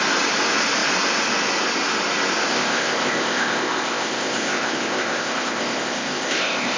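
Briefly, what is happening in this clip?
Gantry CNC plasma cutter's torch cutting steel plate: a loud, steady hiss with faint steady tones through it.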